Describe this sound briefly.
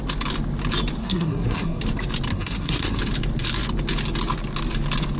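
Steady low rumble of a moving vehicle's cabin under a dense run of light clicks and rattles that never stops.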